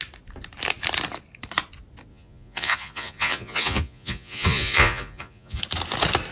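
A sealed trading-card pack's wrapper being torn open and crinkled by hand, in a run of irregular crackles and rustles, loudest about five seconds in.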